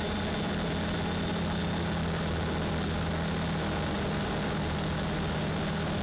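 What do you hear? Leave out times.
Quadcopter in flight, its four DJI E300 920kV brushless motors and 9.4-inch propellers whining loudly and steadily. The pitch shifts a little with throttle changes.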